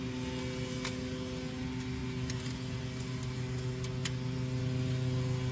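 A steady electrical hum, with a few faint clicks of a small screwdriver working a wire terminal screw on a garage door safety sensor.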